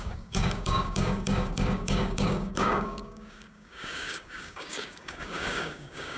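Hammer driving a nail with a quick run of about eight ringing blows, about three a second, stopping near three seconds in.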